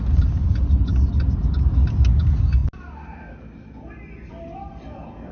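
Steady low rumble of road noise inside a moving car's cabin, with scattered light ticks, cutting off abruptly about two and a half seconds in; after it a much quieter room hum with faint voices.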